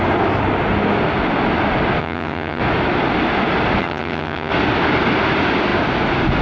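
Jet engines of a Southwest Boeing 737 moving along the runway: a steady, even rush of engine noise with no change in pitch.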